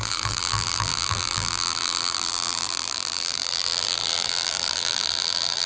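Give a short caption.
Brazing torch burning steadily with a hissing flame as it heats a copper refrigerant line joint on a new compressor.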